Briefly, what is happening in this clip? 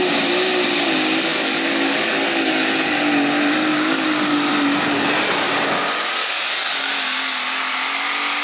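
Light Super Stock pulling tractor's turbocharged diesel engine running at full power as it drags a weight-transfer sled, its pitch wavering.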